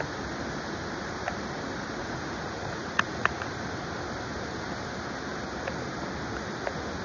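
Steady rush of flowing river water, with two short sharp clicks a little after three seconds in and a few fainter ticks.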